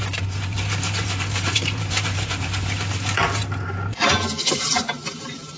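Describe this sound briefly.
A plastic colander of wet iceberg lettuce being shaken to drain it.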